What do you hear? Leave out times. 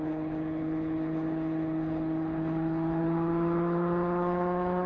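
Triumph Street Triple S three-cylinder engine through an SC Project SC1-R slip-on exhaust with its dB-killer fitted, pulling along at moderate throttle.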